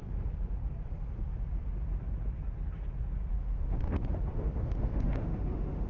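Wind buffeting the microphone: a steady low rumble. About three and a half seconds in, a scatter of sharp clicks joins it.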